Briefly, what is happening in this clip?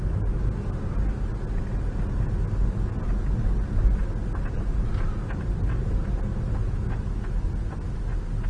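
A car's engine and tyres making a steady low rumble as it drives slowly, picked up by a dash camera inside the car.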